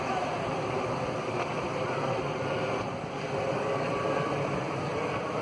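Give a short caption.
Shallow river water rushing steadily over rocks through small rapids, a continuous even noise.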